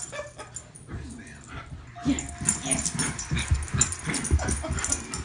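A bullmastiff puppy and a Jack Russell terrier playing: short whimpers and yips over scuffling and clicks, busier from about two seconds in.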